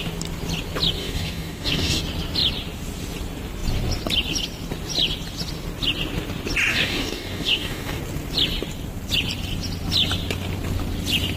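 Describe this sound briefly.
Small birds chirping.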